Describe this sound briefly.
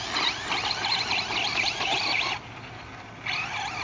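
Brushless electric motor and drivetrain of a Traxxas Slash RC truck whining, the pitch sliding up and down with the throttle.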